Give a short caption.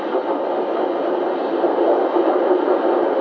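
Steady running noise of a steam-hauled passenger train heard from an open carriage window, wheels and carriages rolling along the track. The sound is thin and cut off at the low and high ends, as from an old video tape played back through a TV speaker.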